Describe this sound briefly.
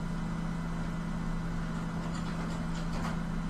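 Steady low electrical hum with a faint background hiss, and a few faint ticks scattered through it.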